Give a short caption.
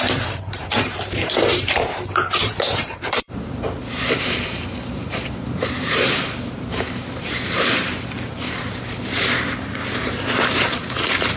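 Hands pressing and squeezing a large sheet of glossy slime, making a quick run of wet squelches, pops and crackles as air is forced out of the holes.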